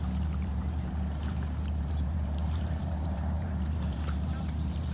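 A boat's motor running at a steady low hum, with a few faint clicks on top.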